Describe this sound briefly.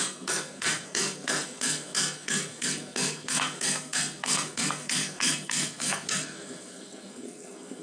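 Wooden pestle pounding chopped banana stem in a small stone mortar.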